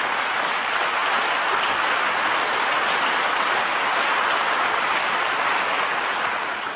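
Snooker audience applauding a break of 70: steady, dense clapping that fades away near the end.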